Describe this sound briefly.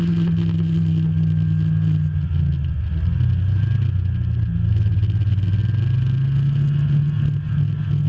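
Snowmobile engine running under way on a trail.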